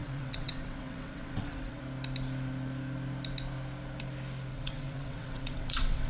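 Computer mouse clicking: a string of sharp clicks, several in quick press-and-release pairs, the loudest near the end, over a steady low electrical hum.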